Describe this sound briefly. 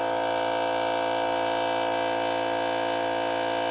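DEWALT FLEXVOLT 60V cordless 2.5-gallon air compressor running with a steady, even hum as its pump fills the tank toward its 135 psi cut-off.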